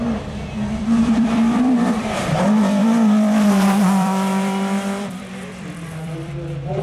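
Hill-climb race car's engine revving hard as it accelerates up the course. Its pitch dips briefly about two and a half seconds in. It is loudest as the car passes close by around three and a half seconds in, then fades as it pulls away.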